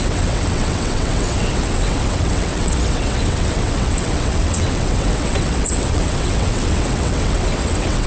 Fruitvale, BC, Canada - McLeod Road Fruitvale BC March